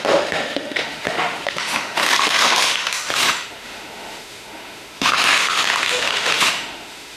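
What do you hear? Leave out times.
Hands working dough in a bowl, with small knocks and taps.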